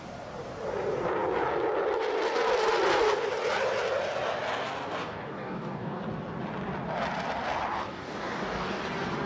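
F-16 fighter jet flying past, its engine noise swelling about a second in, peaking and fading, then swelling again near the end as the jet passes once more.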